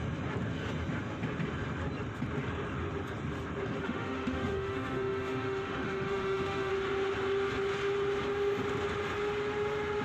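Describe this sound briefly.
Moscow metro train running, heard from inside the passenger car: a steady, loud rumble of the train on the rails.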